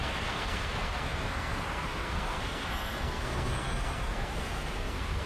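Steady road traffic noise: passing vehicles keeping up a continuous low rumble with tyre hiss.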